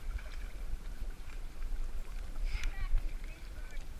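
Wind rumbling on the microphone over water lapping and splashing around a landed pink salmon being handled in the shallows. A brief, sharp splash or voice-like sound comes about three seconds in.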